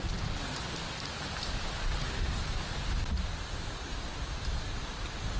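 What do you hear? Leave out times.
Outdoor wind noise on the microphone: an uneven low rumble under a steady hiss, with a few faint ticks.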